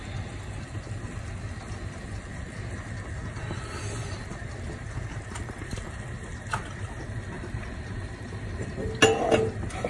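Mashed potato sizzling faintly and steadily in a hot nonstick frying pan. There is a single tick about two-thirds of the way through and a short clatter of knocks near the end.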